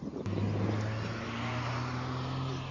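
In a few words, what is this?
engine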